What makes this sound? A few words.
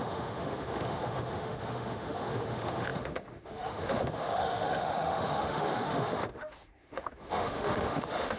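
RC car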